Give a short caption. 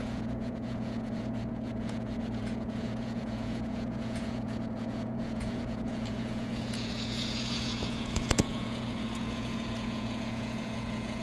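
HO scale model passenger trains running on the layout track: a steady, even motor hum with the rolling of wheels on rails.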